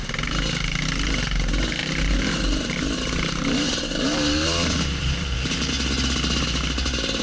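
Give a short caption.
Husqvarna WR250 two-stroke enduro motorcycle being ridden along a rough dirt trail, the engine revving up and down with the throttle.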